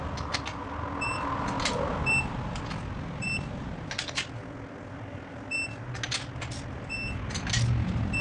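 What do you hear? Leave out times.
Hand ratchet wrench clicking as rocker-arm studs are run down into a Pontiac V8 cylinder head.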